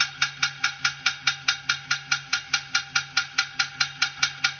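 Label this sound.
crossing bell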